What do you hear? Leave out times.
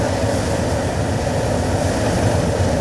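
Large diesel locomotive engine idling steadily.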